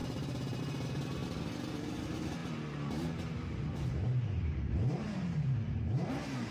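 Vespa P150S two-stroke scooter engine running through an aftermarket steel muffler: a steady idle, then from about halfway it is revved in quick throttle blips, the pitch rising and falling about once a second.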